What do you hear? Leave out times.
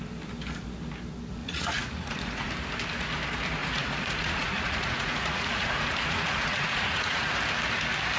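HO scale model freight cars rolling along sectional track.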